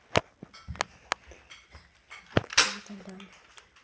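A Nerf blaster being worked: a few sharp plastic clicks, then a short, loud puff as it fires about three-quarters of the way in.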